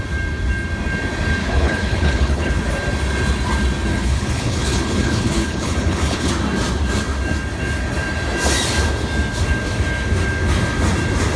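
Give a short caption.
Freight cars rolling past at a grade crossing: a steady rumble with the clack of wheels over rail joints and a couple of sharp knocks, under a steady high-pitched tone.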